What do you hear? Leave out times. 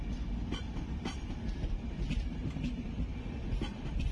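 Humsafar Express LHB passenger coaches rolling slowly past at close range: a steady rumble of wheels on rails with irregular clicks as the wheels cross rail joints.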